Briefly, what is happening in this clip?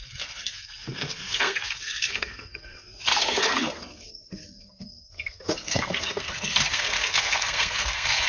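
Water splashing and sloshing in a plastic basin.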